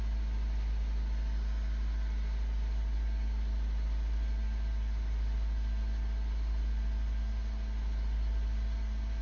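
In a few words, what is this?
car engine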